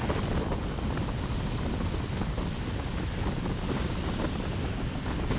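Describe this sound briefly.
Steady wind rumble buffeting the microphone of a camera on a moving vehicle, with road noise mixed in.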